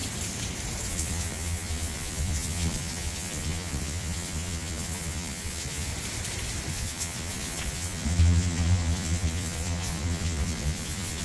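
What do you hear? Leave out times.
Heavy rain pouring steadily in a thunderstorm.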